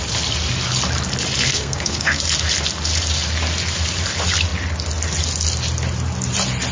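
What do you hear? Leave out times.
A thin stream of water running onto a small carpet sample and trickling off across the wet floor, rinsing out soap, with a steady low hum underneath.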